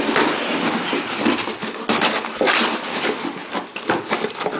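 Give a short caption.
Border collie puppy scratching, biting and pawing at a cardboard box: irregular scraping, crinkling and tapping of cardboard in uneven bursts.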